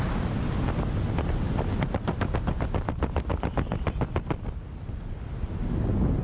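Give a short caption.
Wind buffeting the microphone of a helmet camera under an open parachute canopy: a loud, steady low rumble.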